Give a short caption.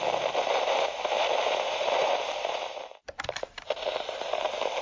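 Crackling static noise, a steady hiss with crackle.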